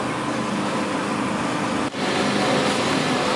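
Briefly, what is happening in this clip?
A steady motor drone, like a small engine running continuously. Its level and tone shift abruptly several times.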